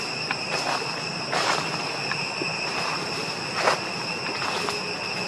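Insects droning steadily in two high, unchanging tones. Dry leaf litter crunches underfoot as someone walks, loudest twice, about a second and a half and four seconds in.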